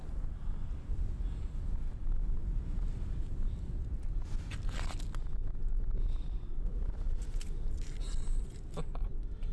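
Wind buffeting the microphone: a loud low rumble that rises and falls unevenly, with a couple of brief clicks, one about halfway through and one near the end.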